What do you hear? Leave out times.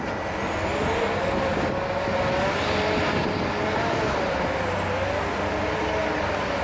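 Diesel engines of heavy construction machinery running.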